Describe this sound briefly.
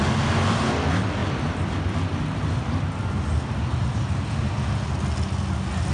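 Several monster trucks' supercharged V8 engines running together as the trucks drive slowly and idle in a line: a loud, steady, low engine drone.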